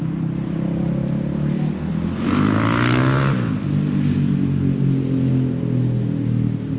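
Road traffic with vehicle engines running steadily. About two seconds in, a vehicle passes close by, loudest for about a second, its engine pitch falling as it goes past.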